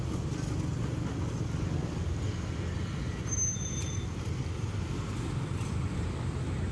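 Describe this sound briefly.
Road traffic of motor scooters, motorbikes and a car driving over a railway level crossing: a steady mix of small engines running and tyre noise.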